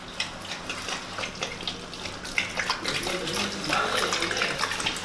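Pit bull lapping milk from a plastic bowl: a quick, steady run of wet laps and splashes.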